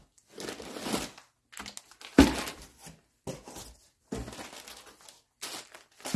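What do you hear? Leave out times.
Plastic bags and packaging crinkling and rustling in irregular bursts as items are handled and lifted out of a box.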